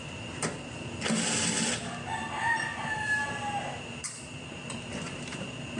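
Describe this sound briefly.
Cordless drill/driver running in short bursts as it drives screws into a microwave oven's chassis.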